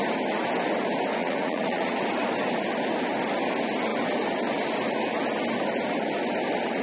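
Steady rushing background noise, even and unbroken, with no distinct hits or voices standing out.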